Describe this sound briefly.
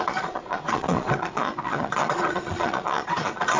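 Stiff flour-and-egg mantı dough being kneaded by hand in a glass bowl: an irregular run of soft pressing and squishing with small taps and a few knocks against the glass. The dough is still being worked to make it firmer and smoother.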